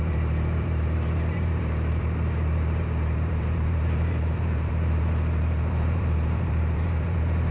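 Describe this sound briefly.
Interior sound of a 2006 New Flyer D40i transit bus at highway speed: its Cummins ISL diesel engine runs with a steady low drone under continuous road and tyre noise, heard from the passenger cabin.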